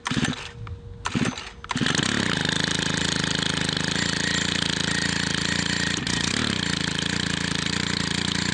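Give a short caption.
Stihl KM130 combi-engine on a brush cutter, cold-started with the choke closed: several short tugs of the recoil starter cord.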